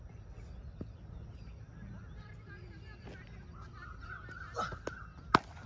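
A single sharp, loud crack of a cricket bat striking the ball near the end, with a smaller knock about half a second before it.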